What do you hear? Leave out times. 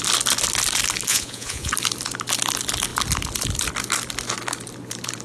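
Packaging of a lamp-base adapter being worked open by hand.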